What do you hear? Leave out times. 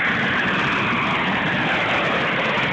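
Boeing 727-200 jet engines heard over a steady low rumble.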